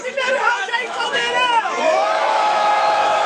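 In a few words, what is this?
crowd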